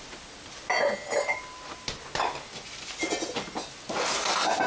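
Ceramic kiln shelves clattering against each other as they are lifted and start to fall: several sharp knocks with brief ringing, then a busier run of clinks near the end.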